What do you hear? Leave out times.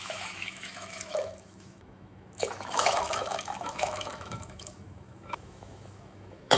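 Water splashing and pouring into a saucepan in two stretches.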